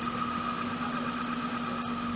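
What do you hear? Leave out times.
Diesel fuel-injection pump test bench running an inline injection pump, a steady mechanical hum.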